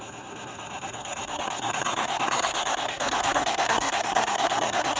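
A ghost box device hissing static. It swells over the first couple of seconds, then holds steady with a fast, even flutter.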